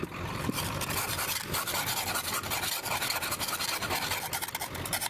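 Stiff-bristled snow brush scrubbing frost and ice off the plastic lens of a truck's off-road light in rapid back-and-forth strokes.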